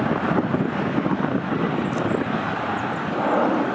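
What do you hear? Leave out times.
Four-engined Airbus A340 airliner on approach, its jet engines heard as a steady, even rumble.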